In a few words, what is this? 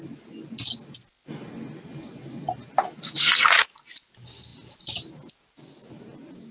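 handling noise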